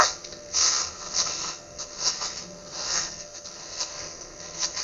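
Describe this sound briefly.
Stiff, crumbly dough of butter, sugar and crushed biscuits being stirred round a mixing bowl with a utensil.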